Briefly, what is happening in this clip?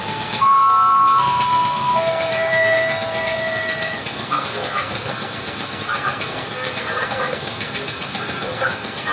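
Railway level crossing with a freight train passing.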